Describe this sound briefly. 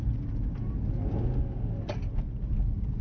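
Car engine and road noise heard inside the cabin while driving, a steady low rumble.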